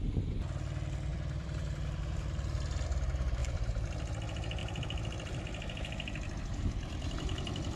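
Small four-wheel farm tractor's engine running steadily while pulling a trailer, growing louder toward the end as it approaches.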